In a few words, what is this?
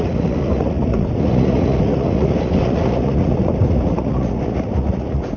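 wind and water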